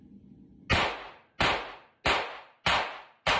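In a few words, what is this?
pistol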